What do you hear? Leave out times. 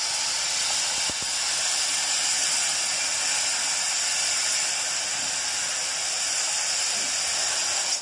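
1860s open-cab steam locomotive: a loud steady hiss of escaping steam that cuts off suddenly.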